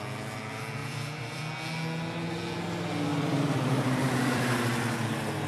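Go-kart engines buzzing on a track, their pitch slowly rising and falling as the karts pass; the sound grows a little louder about halfway through.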